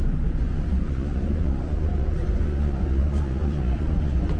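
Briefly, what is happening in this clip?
Daegu Line 3 monorail train running.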